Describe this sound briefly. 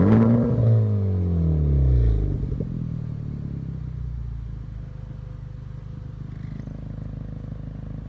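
Honda Civic Type R FK8's turbocharged 2.0-litre four-cylinder through an Fi Exhaust valvetronic catback with catless downpipe.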